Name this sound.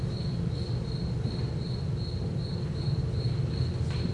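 cricket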